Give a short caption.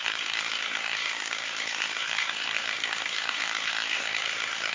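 Ryobi P238 brushless impact driver hammering steadily under load as it drives a long lag screw into a wooden stump, without a break.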